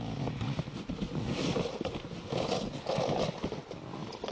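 Irregular rustling with scattered clicks and knocks, louder about three seconds in.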